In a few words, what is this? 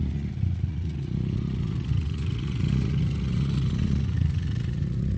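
ATV engine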